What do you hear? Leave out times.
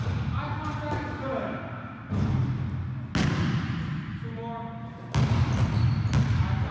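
A basketball bouncing on a hardwood gym floor.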